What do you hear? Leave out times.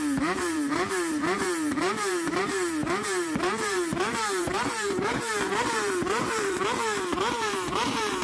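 BMW S1000RR HP4's inline-four engine revved hard on a stationary bike.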